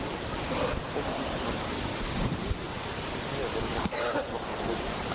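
A man's voice speaking, faint and barely made out under a loud, steady hiss that fills the recording.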